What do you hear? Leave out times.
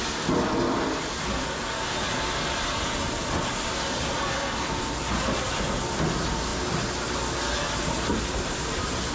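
Water rushing in a commercial dish pit, with dishes and pans knocking and clattering.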